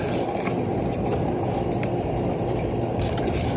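Low steady room hum, with a few faint clicks and light rustles of paper sample cards being handled.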